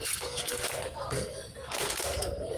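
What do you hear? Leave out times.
Book pages rustling as they are flipped, and books being handled and shifted on a shelf, giving a scatter of irregular sharp rustles and taps.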